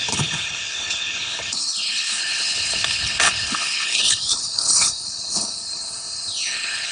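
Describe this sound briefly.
Corn plants being handled.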